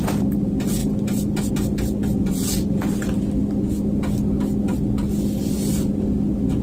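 Square paintbrush (Zibra) dragging chalk paint along a dresser's front frame: a run of short, soft brushing strokes, over a steady low hum.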